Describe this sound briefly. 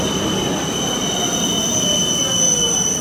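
Electric tram passing close by on street track.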